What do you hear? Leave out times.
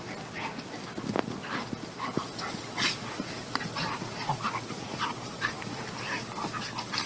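Two dogs play-wrestling, one of them an American Indian Dog, heard faintly: scattered short, irregular dog noises from the tussle, with no steady rhythm.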